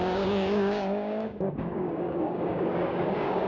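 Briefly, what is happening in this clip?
Rally car engines at full load.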